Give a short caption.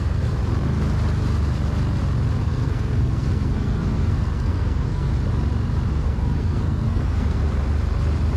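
ATV engine running steadily under way on a trail, a loud, even low drone throughout.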